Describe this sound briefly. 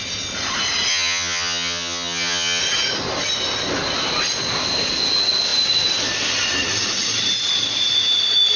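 Freight train cars of CN Q102 rolling past, their steel wheels squealing on the rails in several high, wavering tones that shift and overlap, over a steady rumble and clatter of the train. The squeal is the sign of wheel flanges grinding against the rail on a sharp curve.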